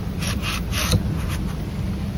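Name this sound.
paintbrush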